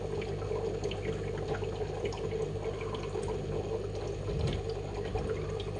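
Aquarium water circulating: faint trickling and dripping over a steady low hum.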